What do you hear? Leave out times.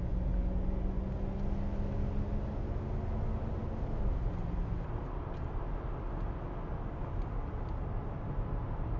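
Inside the cabin of an Alpina B7 on the move: the freshly rebuilt supercharged V8 pulls away and accelerates.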